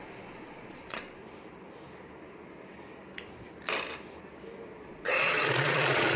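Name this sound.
sewing machine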